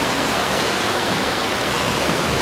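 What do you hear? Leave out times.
A steady, even rushing hiss with no strokes or rhythm, holding at one level throughout.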